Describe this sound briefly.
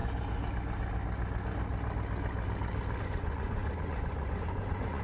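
A ferry's diesel engines running steadily, a deep hum heard on board.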